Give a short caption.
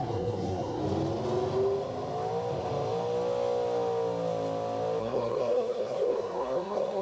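Open-class gasoline engine of a Ford 4x4 pulling truck at full throttle, dragging a pulling sled.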